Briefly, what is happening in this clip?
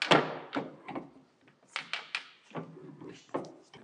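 Arbor press ram driving a 5/16 inch keyway broach through a pulley bore on a final shimmed pass: a string of metallic clunks, clicks and scraping creaks as the broach cuts.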